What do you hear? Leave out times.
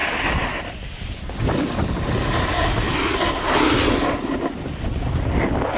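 Wind buffeting the microphone with the rushing hiss and scrape of edges sliding over snow, surging and easing in waves as the rider turns down the slope.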